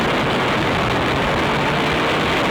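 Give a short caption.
Motorcycle riding at speed, heard from a bike-mounted camera: loud, steady wind rush over the microphone with the engine running underneath.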